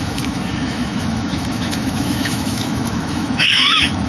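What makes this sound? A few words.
dog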